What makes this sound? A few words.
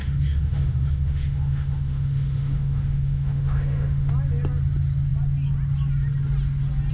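motor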